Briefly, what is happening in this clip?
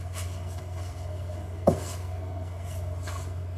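A kitten scrabbling and rubbing against a cardboard box: scattered scrapes and rustles of cardboard.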